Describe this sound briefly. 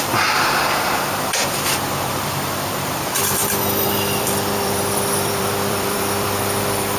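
Electric arc struck inside an incandescent light bulb.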